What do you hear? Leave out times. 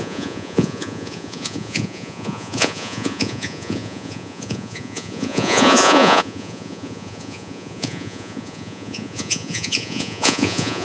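Badminton rallies in an arena: sharp cracks of rackets hitting the shuttlecock and brief squeaks of shoes on the court.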